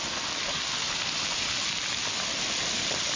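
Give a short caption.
Fast river water rushing, a steady unbroken hiss.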